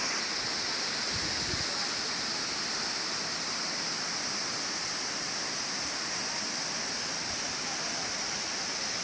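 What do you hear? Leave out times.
Mountain river rushing over boulders and small rapids: a steady rush of water.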